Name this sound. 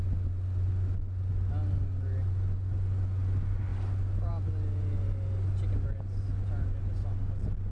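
car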